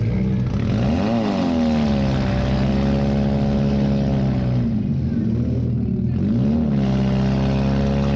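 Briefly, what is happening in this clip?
Demolition derby car's engine heard from inside the stripped cab, revving up and falling back again and again as the car is driven, with several brief drops where the throttle is let off.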